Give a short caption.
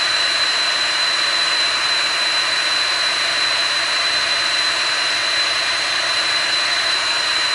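Heat gun blowing hot air onto a solder-sleeve heat-shrink connector: a steady rushing of air.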